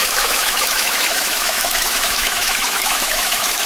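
Steady sound of running, trickling water.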